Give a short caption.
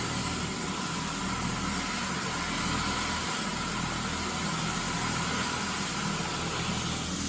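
Advance SC750 walk-behind floor scrubber running while it cleans: its vacuum and brush motors make a steady noise with a faint, even whine.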